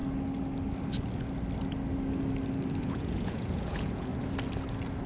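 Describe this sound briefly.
Steady mechanical hum holding one pitch over a low rumble, with a few light clicks scattered through it.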